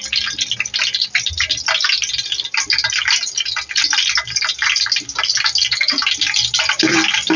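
Whole spices (cumin seeds, bay leaves, cinnamon, cloves) sizzling and crackling in hot oil in a metal pot, the seeds popping as they fry. Near the end a spatula stirs them with a couple of louder scrapes.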